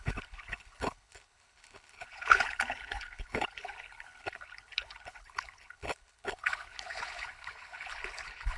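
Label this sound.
water splashing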